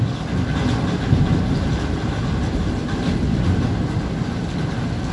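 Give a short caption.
Heavy rain pouring steadily onto a flooded street.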